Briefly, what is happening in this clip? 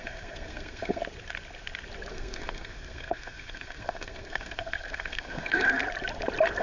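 Underwater sound picked up by a GoPro inside its waterproof housing: a muffled, steady water rush with many small scattered clicks and crackles.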